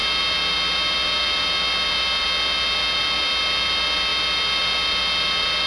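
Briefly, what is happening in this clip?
Steady electrical hum with a set of fixed high-pitched whining tones above it, unchanging throughout: interference on the audio track of a sewer inspection camera system.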